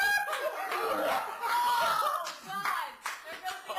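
Several people shouting, cheering and laughing excitedly, with hand claps.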